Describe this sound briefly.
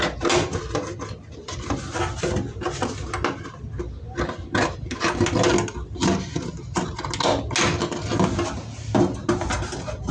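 Small scissors snipping through a thin metal plate from an LCD panel: a long run of irregular sharp metallic snips and crunches as a circle is cut out of the sheet.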